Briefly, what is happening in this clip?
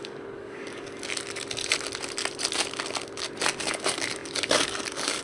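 Clear plastic shrink-wrap being torn off a sealed box of hockey cards and crinkled in the hands. A few short crackles come first.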